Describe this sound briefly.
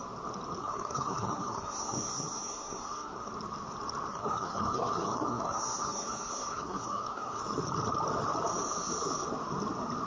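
Scuba diver's regulator breathing underwater.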